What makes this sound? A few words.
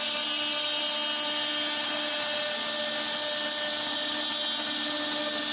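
CNC router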